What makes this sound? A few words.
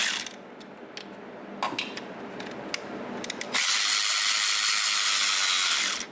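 electric ratchet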